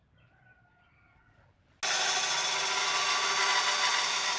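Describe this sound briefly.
A power tool working wood.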